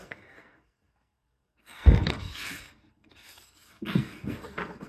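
A woman's heavy sigh blowing into the microphone about two seconds in, with a low thump as the breath hits it, followed by softer rustling and handling noise.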